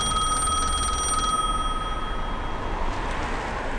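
A bell's ring fading out over about two seconds, the tail of a loud hit just before, over a faint low rumble.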